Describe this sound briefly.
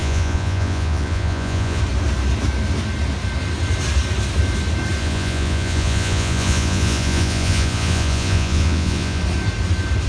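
Freight cars of a passing train rolling by close up: tank cars, covered hoppers and flatcars make a steady rumble and clickety-clack of wheels on rail, with a thin steady high whine above it.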